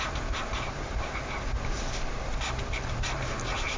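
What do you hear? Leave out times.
Felt-tip marker scratching across paper in short, quick, irregular strokes as a name is handwritten.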